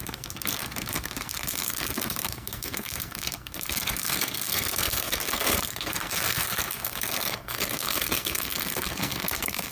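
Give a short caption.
Thin clear plastic bags holding plastic model-kit runners crinkling continuously and irregularly as they are handled and shifted in the box.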